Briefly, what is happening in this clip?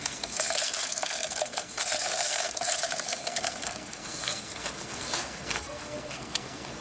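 Loose metal grommet eyelets poured from a plastic bag into the clear plastic hopper of a semi-automatic eyelet machine.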